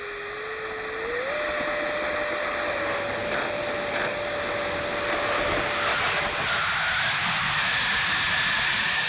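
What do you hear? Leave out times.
An E-flite F-16 RC jet's 70 mm electric ducted fan heard from its onboard camera.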